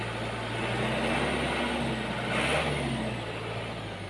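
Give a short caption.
John Deere 5715 tractor's diesel engine idling steadily while its power steering is tried out after an oil refill.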